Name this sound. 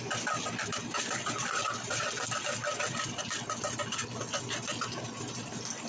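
can opener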